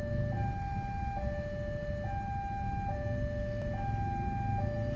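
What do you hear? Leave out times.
Railway level-crossing warning alarm sounding a steady two-tone hi-lo pattern.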